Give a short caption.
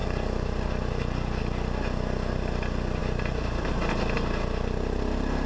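Polaris RZR side-by-side's engine running under way, heard from inside the cab over road and wind noise.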